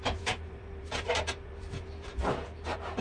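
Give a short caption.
Irregular knocks, clunks and rubbing as a mitre saw and hand tools are moved and set down on a plywood workbench, over a steady faint hum.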